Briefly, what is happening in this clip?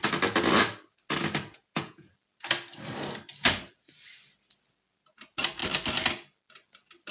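Facit manual typewriter being loaded with a sheet of paper: irregular clicks, clunks and clatter in short bursts as the paper is fed in and the platen knob is turned.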